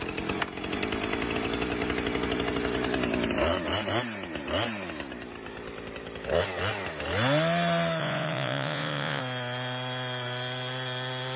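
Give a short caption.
Stock Husqvarna 455 Rancher two-stroke chainsaw with an 18-inch bar and .325 chain, cutting through a thick log at full throttle.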